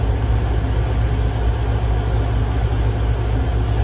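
A steady low rumble with an even hiss over it.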